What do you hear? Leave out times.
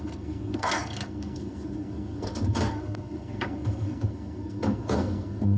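Steady room hum with a series of knocks, clicks and rustles of a lunch bag and food containers being handled and set down on a desk.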